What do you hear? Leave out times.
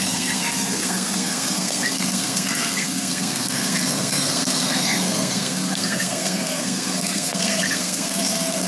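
Domestic ducks and chickens foraging around a muddy pond: wet dabbling and splashing in the mud and water, with occasional clucks and short calls, over a steady high background hiss.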